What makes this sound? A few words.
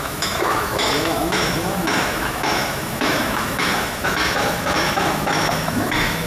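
ticking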